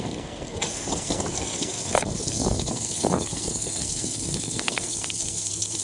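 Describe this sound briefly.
Wind buffeting the microphone.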